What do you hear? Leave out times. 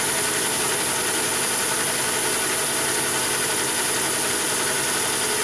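Chinese mini lathe running steadily under load, turning a 316 stainless steel bar with a carbide insert tool, with a high whine over the machine's running.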